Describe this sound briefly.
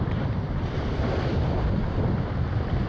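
Rushing, churning water of a breaking wave-pool wave around a surfboard as it is ridden, with wind buffeting the camera microphone. A steady, loud, noisy rush.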